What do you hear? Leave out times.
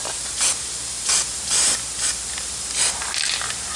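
Masking tape being peeled off a freshly primed steel hinge block in a string of short, quiet rips.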